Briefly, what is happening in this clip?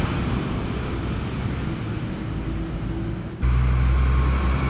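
Automated side-loader garbage truck's diesel engine pulling away from the curb, its sound slowly fading.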